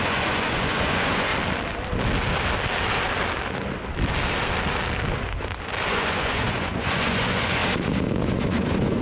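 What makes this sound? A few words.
fireworks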